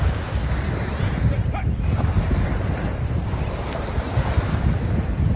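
Wind blowing across the microphone, a steady low rumble, over the constant wash of small waves in shallow surf.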